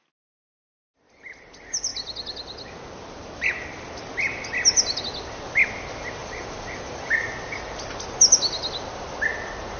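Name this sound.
bird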